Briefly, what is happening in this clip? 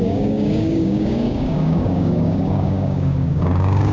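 Folk race cars racing on a muddy dirt track, several engines revving up and falling back again and again as they pass and change gear.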